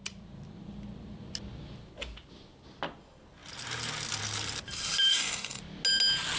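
Coffee beans poured into a 1Zpresso K-Ultra hand grinder, rattling down into the metal grinder, with a few light clicks before the pour. About one and a half seconds in, the rattle gives way to two loud metal clinks, each with a short bright ring.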